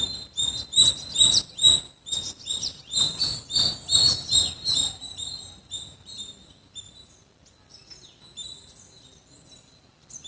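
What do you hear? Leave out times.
Small bird chirping faintly in quick runs of high, rapid notes.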